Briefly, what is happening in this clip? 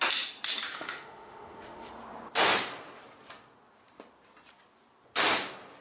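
Hammer blows on a homemade sheet-metal punch, a car engine valve driven through 1 mm zinc-coated steel sheet to punch holes.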